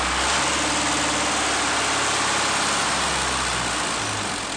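Sonalika DI-60 tractor's diesel engine running loud and steady under load as the tractor strains against bricks chocked in front of its tyres. About four seconds in, the engine note drops and starts to fade as the engine lugs down toward a stall.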